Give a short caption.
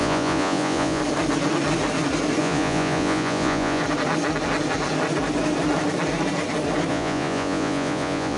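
Many Yamaha RX-King two-stroke single-cylinder motorcycles running and being revved at once, merging into a loud, continuous engine sound.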